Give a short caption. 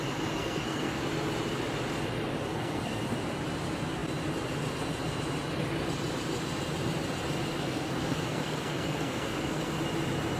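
Besta SK-520S CNC wood rotary cutting machine (veneer peeling lathe) running steadily while peeling a log into veneer: a continuous mechanical noise with a thin, steady high whine.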